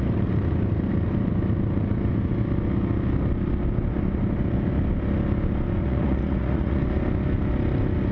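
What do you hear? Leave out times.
Motorcycle engine running steadily at cruising speed, heard from a camera mounted on the moving bike, with the other motorcycles of a group riding ahead.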